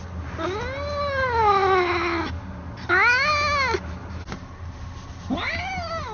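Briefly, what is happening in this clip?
A wet long-haired cat, just bathed, meowing loudly and plaintively: three long calls that rise and fall in pitch.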